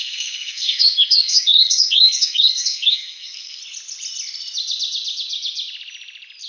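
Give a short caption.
Birds chirping and trilling, all high-pitched.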